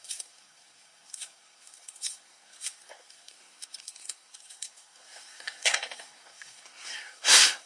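Small crisp crackles and clicks of die-cut transparent-paper flowers being bent between the fingers. Then two louder rustling scrapes near the end, the second and loudest as the card box is shifted across the cutting mat.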